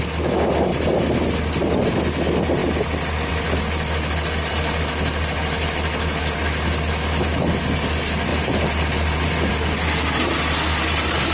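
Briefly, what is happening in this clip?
John Deere 4020 tractor's diesel engine running steadily to power a tractor-mounted hydraulic post driver.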